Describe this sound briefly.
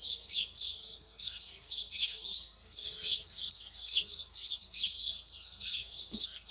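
Saffron finch singing: a long, near-continuous run of rapid, high chirping notes.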